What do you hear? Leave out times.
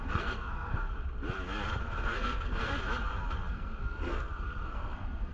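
Yamaha two-stroke dirt bike engine ridden hard on a trail, its revs rising and falling over and over as the throttle is worked. Short knocks and rattles from the bike over rough ground, over a heavy low rumble.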